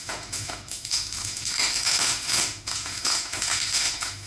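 Plastic shrink-wrap crinkling and crackling in irregular bursts as it is picked and peeled off a deck of game cards by hand.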